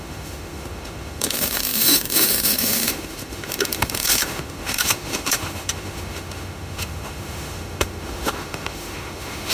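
Film camera with a waist-level finder being handled: a scraping rustle about one and a half seconds in, then a run of sharp clicks and clacks from its controls, the loudest a little past the middle, with a few weaker clicks near the end.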